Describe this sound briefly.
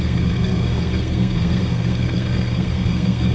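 Hitachi Deskstar 7K1000.C 500 GB 7200 rpm hard drive running, its spindle giving a steady hum. Its heads click a few times while the drive initialises.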